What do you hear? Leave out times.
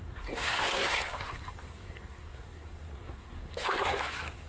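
Wellington boots wading through a shallow, stony river.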